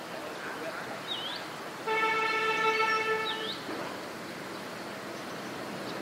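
A vehicle horn sounds one steady note for about a second and a half, starting just over one and a half seconds in. A bird chirps a few times, and near the end a truck grows louder as it approaches along the road.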